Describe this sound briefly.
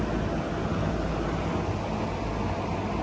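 Steady background noise: an even rush with a faint low hum underneath, with no distinct knocks or clicks.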